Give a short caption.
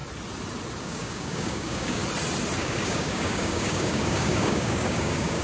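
Ocean surf breaking over shoreline rocks.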